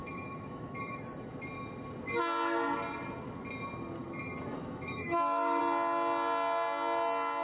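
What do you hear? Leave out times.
EMD SW8 switcher locomotive running loud right alongside.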